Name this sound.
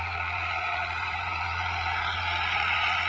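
tractor engine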